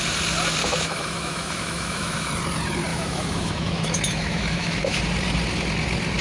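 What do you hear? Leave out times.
Steady low hum of a running engine or machine, with a few faint clicks.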